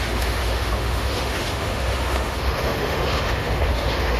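Floodwater of a swollen, rain-fed river rushing past its bank, a steady even wash of water noise with a low rumble. Short high chirps come through now and then.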